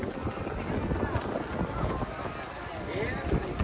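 Footsteps on a wooden footbridge, with indistinct voices of people passing close by.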